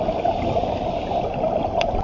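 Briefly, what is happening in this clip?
Underwater sound picked up through a GoPro's waterproof housing: a steady, muffled water rush.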